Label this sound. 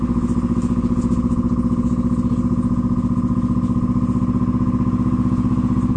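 motor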